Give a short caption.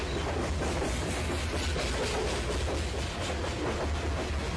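Covered hopper cars of a long freight train rolling past close by: a steady rumble and clatter of wheels on the rails.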